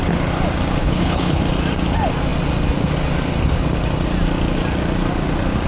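Steady low hum of a distant motor, with faint voices in the background.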